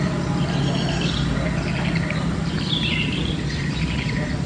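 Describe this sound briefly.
Outdoor ambience: small birds chirping throughout over a steady low hum.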